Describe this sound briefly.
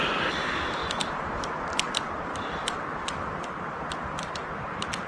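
Light, irregularly spaced clicks, as from a fingernail tapping a smartphone's touchscreen, over a steady low rush of wind.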